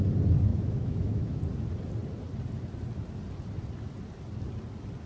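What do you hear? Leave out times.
Thunder.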